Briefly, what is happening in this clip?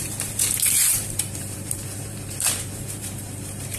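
Small paper sachets of baking powder being handled, torn open and emptied into a plastic bowl: paper crinkling and tearing with light clicks and taps, in a few short bursts.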